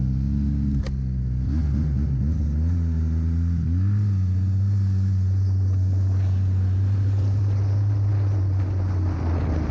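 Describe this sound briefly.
Arctic Cat Sidewinder snowmobile engine running hard at high revs under full throttle.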